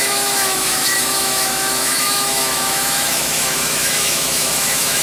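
Log lathe's knife cutter head rounding a cedar log, stripping bark and throwing chips: a loud, steady mechanical din, with a constant hum from the machinery over a dense cutting hiss.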